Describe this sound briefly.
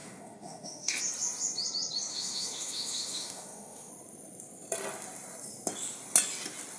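A metal slotted spoon clinks and taps against a karahi as fried onion pakoras are lifted out of the oil onto a plate, in scattered short clicks.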